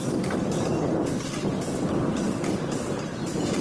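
Horse-drawn carriage in motion: a steady clattering rattle of wheels and fittings with irregular sharp clicks, over the horses' hoofbeats.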